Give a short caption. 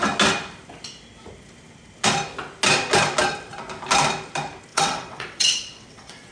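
Metal spoon clanking and scraping against a stainless steel sauté pan as gnocchi in tomato sauce are stirred and scooped out. It comes in irregular bursts of clatter, some sharp strikes among them.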